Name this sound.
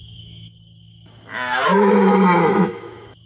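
creature roar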